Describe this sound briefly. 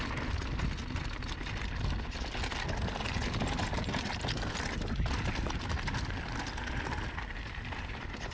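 A mountain bike ridden fast down a rough trail: wind buffeting the microphone, tyres running over the dirt and rock, and the bike rattling and knocking over bumps.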